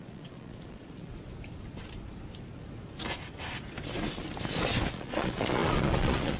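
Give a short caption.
Handling noises from a short ice-fishing rod and the angler's clothing: scattered small clicks and brief rustles.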